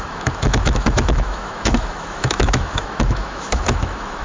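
Computer keyboard being typed on: a quick, uneven run of key clicks, each with a dull thump underneath.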